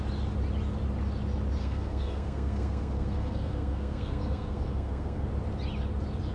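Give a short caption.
Passing cargo ship's diesel engine giving a steady low drone.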